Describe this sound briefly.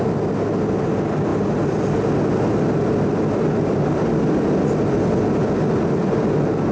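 Steady engine and airflow noise inside the cabin of an Airbus A320 in flight: a low, even drone.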